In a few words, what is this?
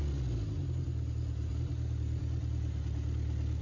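motorcycle engine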